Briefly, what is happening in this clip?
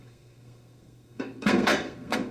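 Metal gas-range burner parts being set down on the cooktop.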